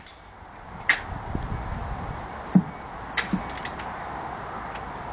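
A .22 air rifle fired once, a sharp crack right at the start. A smaller sharp tick follows about a second later, then a low knock and a few quieter clicks around two and a half to three and a half seconds in.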